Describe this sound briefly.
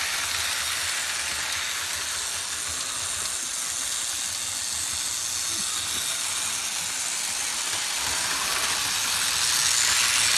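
Vintage Märklin HO model trains rolling over stamped-metal M-track, giving the steady metallic rushing that the track is known for, with a low hum underneath.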